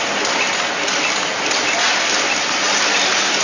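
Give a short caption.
Automatic tea bag packing machine running: a steady, dense mechanical clatter of rapid clicks.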